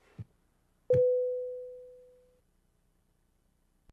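A single sharp gavel strike on the bench, marking a recess, followed by a clear ringing tone that fades over about a second and a half. A faint knock comes just before it.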